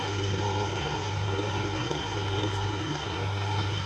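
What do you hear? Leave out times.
Washing machine wash motor, a capacitor-run electric motor on the bench, running steadily in one direction.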